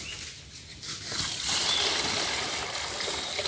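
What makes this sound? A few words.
pouring water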